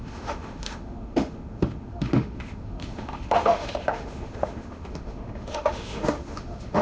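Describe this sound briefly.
Trading cards, plastic card holders and a small card box being handled on a table mat: scattered clicks, taps and short rubbing sounds. A steady low hum runs underneath.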